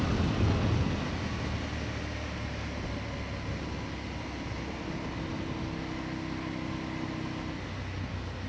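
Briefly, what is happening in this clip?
Aprilia Tuono motorcycle engine running under way at road speed, with wind rushing over the camera.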